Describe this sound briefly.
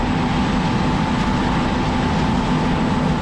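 Heavy farm harvest machinery running steadily through a soybean harvest: a constant low drone with a steady high whine on top.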